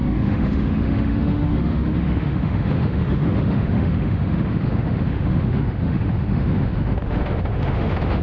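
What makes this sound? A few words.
motorcycle engine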